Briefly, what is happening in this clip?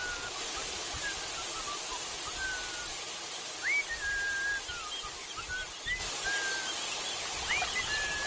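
Birds chirping and whistling over a steady rushing hiss like running water.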